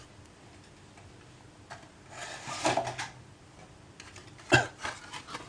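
Handling of a cardboard product box: rubbing and shuffling as it is picked up, with one sharp knock about four and a half seconds in.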